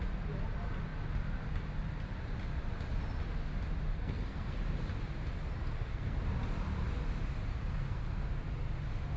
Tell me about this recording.
Sitting in the park, In children's play area, Environmental sounds, Motorcycle sound, Traffic Sound, Binaural recordings, Zoom H4n+ Soundman OKM II